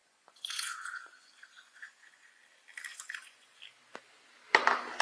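Ginger tea trickling faintly from an appliance spout into a glass, with scattered soft clicks. Near the end come a few louder, sharp handling knocks.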